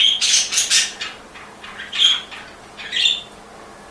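Sun conure squawking: a quick run of harsh, high calls in the first second, then two single squawks about two and three seconds in.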